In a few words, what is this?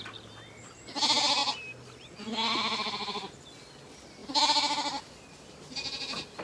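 lamb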